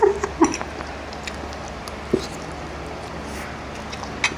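A short burst of laughter in the first moment, then quiet eating at the table with a couple of soft clicks of utensils, one about two seconds in and one near the end.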